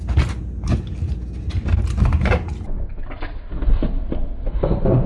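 A dog nosing and biting at holes in a paper-covered wooden panel to get at a treat: irregular taps, knocks and scuffs against the paper and frame.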